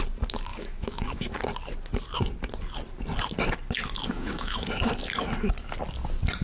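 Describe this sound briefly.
Close-miked chewing of soft fried German quark balls, with loud wet mouth smacking and a dense, irregular run of clicks and smacks.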